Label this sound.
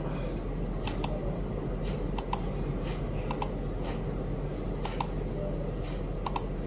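clicks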